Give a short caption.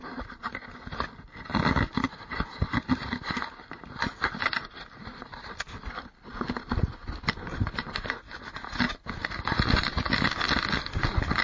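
Handling noise from a camera being moved about by hand: fabric and fingers rubbing and scraping over the microphone.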